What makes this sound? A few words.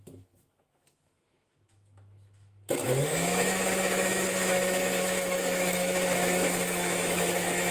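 mixer grinder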